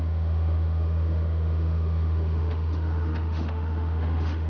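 John Deere 50G compact excavator's diesel engine running steadily at working speed with a deep, loud drone while the boom and bucket move. A few light clicks or knocks come about three to four and a half seconds in.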